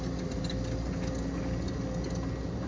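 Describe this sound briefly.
Diesel engine of a JCB 220 Xtra tracked excavator running steadily while it digs, with a few sharp knocks.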